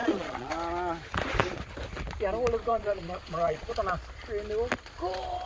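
Men's voices talking and calling, with two sharp cracks, one about one and a half seconds in and one near the end.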